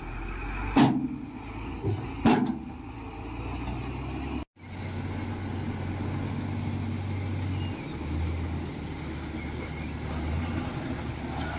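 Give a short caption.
Diesel engines of a bulldozer and dump trucks running steadily on earthmoving work.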